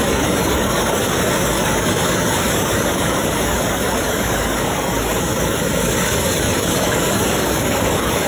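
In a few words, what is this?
ocean waves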